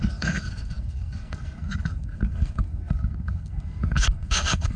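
Cat eating minced beef from a plastic tray, with quick wet chewing and smacking clicks. Two louder brief scrapes about four to four and a half seconds in.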